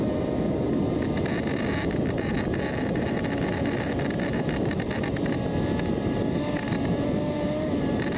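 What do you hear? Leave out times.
Racing engine at high revs heard onboard, with heavy wind rush.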